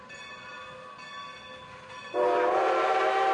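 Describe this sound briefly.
Railroad grade-crossing signal bell dinging rapidly and steadily.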